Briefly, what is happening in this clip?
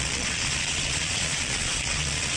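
Steady outdoor background noise: an even hiss over a low rumble.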